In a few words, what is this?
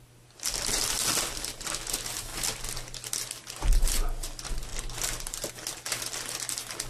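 plastic bag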